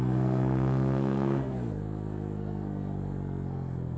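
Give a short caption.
TVS Apache RTR 200 4V's single-cylinder engine under way, its revs climbing and falling with many gear changes.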